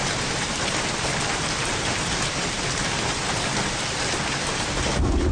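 Heavy rain pouring steadily, starting suddenly just after a moment of silence. About five seconds in, a loud low rumble of thunder joins it.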